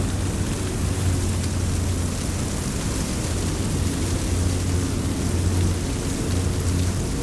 burg/wupper: nähe diederichstempel - the city, the country & me: dry leaves of a bush rustling in the wind
the city, the country & me: february 8, 2012
Solingen, Germany, 8 February